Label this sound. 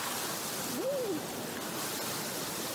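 ambient noise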